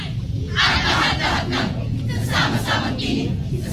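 Many young voices shouting words together in unison, part of a Filipino choral recitation (sabayang pagbigkas), in three or four loud bursts starting about a second in.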